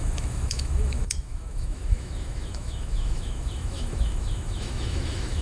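Two sharp metal clicks from climbing hardware being handled on the rope, close together about half a second in. Then a bird in the background repeats short falling notes, about three a second, for a few seconds.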